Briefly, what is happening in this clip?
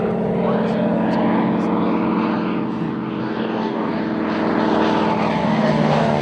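A de Havilland Canada DHC-2 Beaver's Pratt & Whitney R-985 Wasp Junior nine-cylinder radial engine and propeller during low flypasts.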